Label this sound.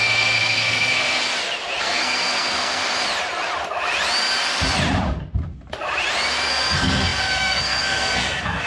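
belt sander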